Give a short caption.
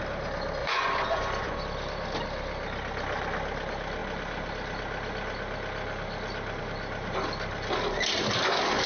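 Compact tractor engine running steadily while it carries a heavy log slung under its front-loader forks, with a few short knocks.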